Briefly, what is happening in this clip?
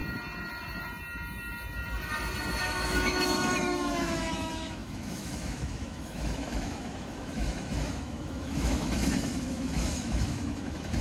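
Diesel freight locomotive's multi-tone air horn blowing as the train approaches.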